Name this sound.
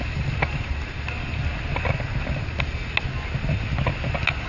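boat engine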